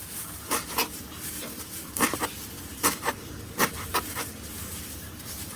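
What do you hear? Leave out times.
Kitchen knife chopping daun selom (water dropwort) stalks on a plastic cutting board.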